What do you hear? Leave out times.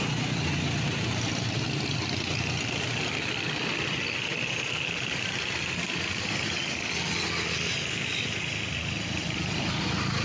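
Motorcycles and cars passing on a town road, a steady wash of small engines and tyre noise.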